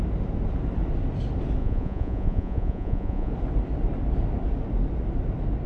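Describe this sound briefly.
New York City subway car interior on the Q train, running between stations: a steady low rumble from the wheels on the track, with a few faint clicks and rattles.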